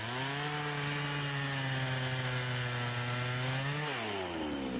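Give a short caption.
Echo CS-670 two-stroke chainsaw running at high revs while cutting into a tree trunk.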